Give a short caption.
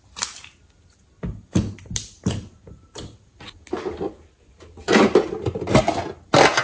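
Hands squeezing, kneading and stretching thick slime in a glass dish. The sticky slime gives off irregular runs of quick clicks and pops, with two longer, denser stretches.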